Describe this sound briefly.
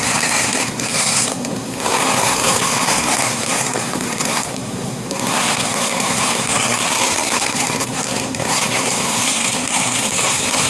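Fingers rubbing and crinkling a sheet of tissue paper: faint, continuous papery crackling, broken by a few brief pauses.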